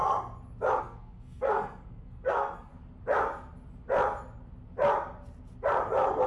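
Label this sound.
dog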